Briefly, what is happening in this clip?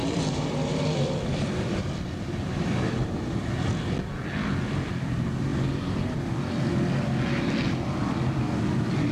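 Offshore racing powerboats running flat out, with a helicopter flying low alongside.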